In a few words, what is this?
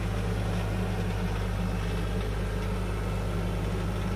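engine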